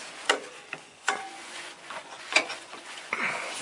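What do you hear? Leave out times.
Hand tools clinking and tapping on metal engine parts: scattered sharp metallic clicks.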